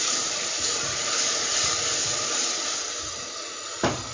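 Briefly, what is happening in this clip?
Onions and chopped tomatoes sizzling in hot oil in an open pressure cooker, stirred with a wooden spoon.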